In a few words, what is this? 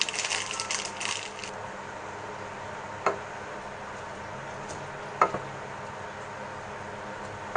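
spice packet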